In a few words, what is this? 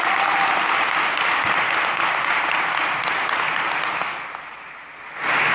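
audience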